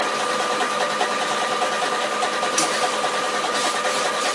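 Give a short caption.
A small machine running.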